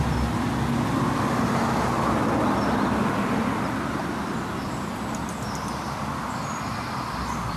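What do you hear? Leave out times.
Background road traffic: a vehicle passing.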